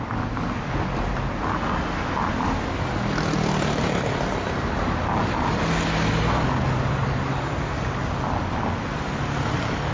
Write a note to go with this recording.
Traffic Sound, Zoom H4n + Rode NT4